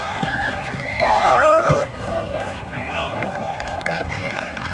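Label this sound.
shouting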